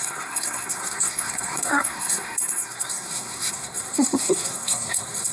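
A small dog gives a few short yips, one about one and a half seconds in and a quick pair near the middle, over a steady outdoor hiss.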